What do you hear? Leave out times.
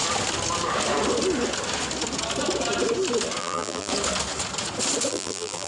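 A flock of domestic high-flying pigeons cooing, many low rolling coos overlapping, with a few sharp clicks.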